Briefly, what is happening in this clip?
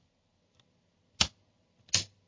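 Lego Technic plastic parts clicking and snapping together as frames and pins are pressed into place: about ten separate sharp clicks.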